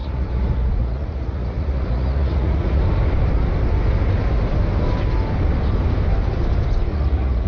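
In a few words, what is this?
jet aircraft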